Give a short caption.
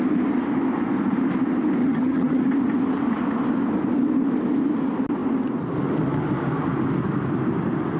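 Street traffic beside a low-floor articulated tram running along its track: a steady low hum with road noise from passing cars.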